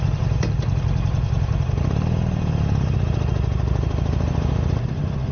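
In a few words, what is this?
motorcycle engine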